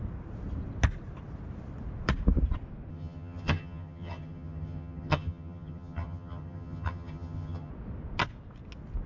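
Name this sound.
chopping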